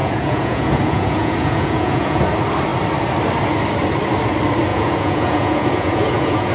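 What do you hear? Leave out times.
Gas burner under a large pan of green curry, running with a steady low rushing noise.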